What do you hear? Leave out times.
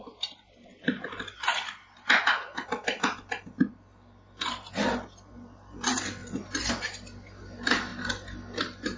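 Two metal spatulas chopping cherry tomatoes on a stainless steel rolled-ice-cream pan: rapid, irregular clacks of the blades striking the metal plate, with stretches of scraping in between.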